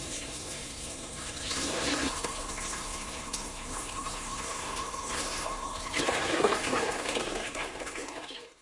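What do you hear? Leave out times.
Running tap water splashing in a kitchen sink as fresh eggs are scrubbed clean with a sponge over a basin, with louder bursts of splashing and scrubbing now and then.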